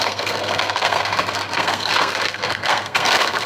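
A tightly sealed, shiny plastic biscuit packet being pulled and torn open by hand: irregular crinkling and crackling, with a louder burst of it about two and a half seconds in.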